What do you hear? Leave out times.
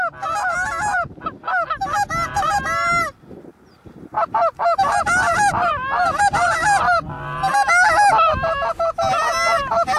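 Canada goose honks and clucks, many rapid, overlapping calls going almost without a break.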